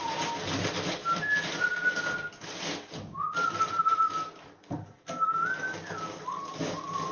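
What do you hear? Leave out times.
A person whistling a slow tune, held notes stepping up and down, over steady rustling and scraping from hands working.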